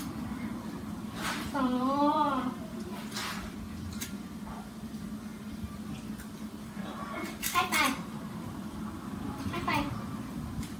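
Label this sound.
child voice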